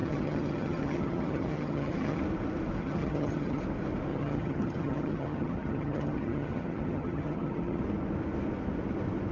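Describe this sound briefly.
Car driving at a steady pace: continuous engine and tyre road noise with no sudden changes.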